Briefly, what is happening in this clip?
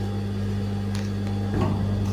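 Sheer blouse fabric handled by hand over a steady low electrical hum.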